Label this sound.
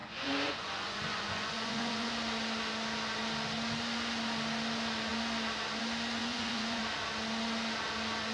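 blender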